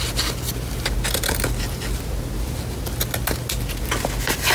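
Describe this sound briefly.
Scissors cutting through a piece of lace.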